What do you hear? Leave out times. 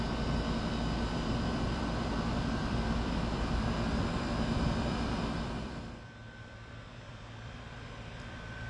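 Outdoor unit of a 2002 Lennox Merit 10 SEER 1.5-ton heat pump starting up in cool mode.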